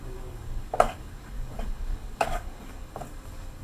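A utensil clicking against a dish while a dipping sauce is mixed: three sharp clicks about a second and a half apart, with fainter ones between, over a low hum.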